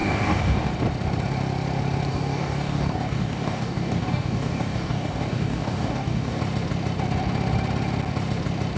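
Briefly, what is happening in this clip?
Small motor scooter engine running as it is ridden.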